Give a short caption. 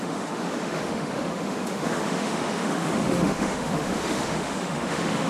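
Sea swell washing and lapping against rock around a sea kayak, a steady wash of water, with wind buffeting the microphone now and then.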